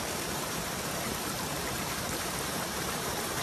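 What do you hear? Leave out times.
Shallow stream water running over rocks, a steady rush.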